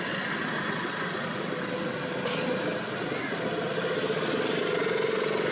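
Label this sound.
vehicle engine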